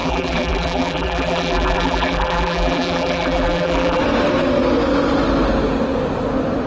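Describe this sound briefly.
English Electric Class 55 Deltic diesel locomotive and its train passing at speed.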